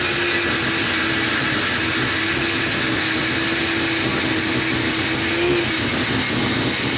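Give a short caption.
Table saw cutting through a cast epoxy resin block.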